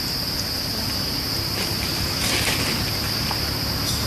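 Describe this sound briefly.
Steady high insect drone.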